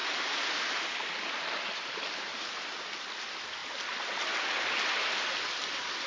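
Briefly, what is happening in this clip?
Baltic Sea waves breaking and washing onto a beach. The surf rises and falls in five swells.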